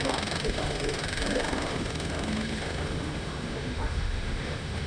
Soundscapes > Urban
250609 11h02 Albi Rue du Castelviel to Cathedral - Walkthough OKM1
Subject : Walking from the Castelviel street towards the Cathedral. Date YMD : 2025 06 09 (Monday) 11h02 Location : Pratgraussal Albi 81000 Tarn Occitanie France. Outdoors Hardware : Tascam FR-AV2, Soundman OKM1 Binaural in ear microphones. Weather : Clear sky 24°c ish, little to no wind. Processing : Trimmed in Audacity. Probably a 40hz 12db per octave HPF applied. (Check metadata) Notes : That day, there was a triathlon going on.
2025, 81000, Albi, bicycle, Binaural, City, FPV, France, FR-AV2, In-ear-microphones, ITD, june, monday, motorbike, Occitanie, OKM, OKM-1, OKM1, Outdoor, people, Soundman, Tarn, Tascam, walk, walking, walkthough, walk-through